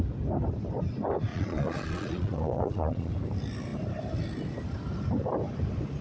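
Wind buffeting the microphone of a moving motorcycle, over the steady rumble of the ride and the road, with irregular gusts.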